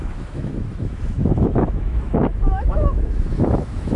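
Strong wind buffeting the microphone over the rush of water along a sailboat's hull as it runs downwind in rough sea, with several louder surges of waves washing and splashing. A brief voice sounds about three-quarters of the way through.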